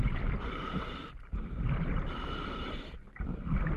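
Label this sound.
water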